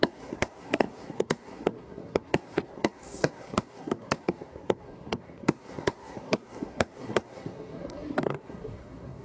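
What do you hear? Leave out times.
Consumer firework finale cake firing brocade shells in rapid succession.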